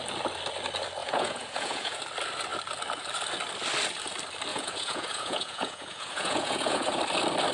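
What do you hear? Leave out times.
Truck horn honks over a steady rushing noise.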